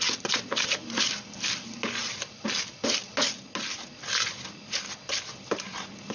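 Thick cake batter being poured from a plastic mixing bowl into a round aluminium cake tin, with irregular light clicks and taps of the bowl against the tin, a few each second.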